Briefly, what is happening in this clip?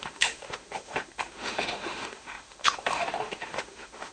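Close-miked chewing of a mouthful of japchae, soft glass noodles with vegetables and beef, with many small irregular mouth clicks throughout.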